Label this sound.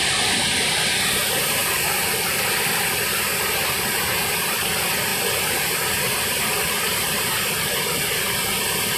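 rushing water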